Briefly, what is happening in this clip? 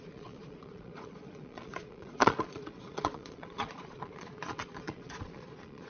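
A cardboard hockey-card hobby box being handled and opened by hand: crinkling and tearing of its wrapping with scattered sharp knocks and taps of cardboard.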